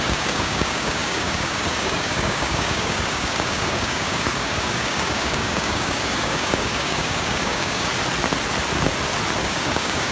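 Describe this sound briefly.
Monster truck engine noise in an indoor arena, picked up by a phone as a steady, loud rushing noise with faint crackles and no clear engine note.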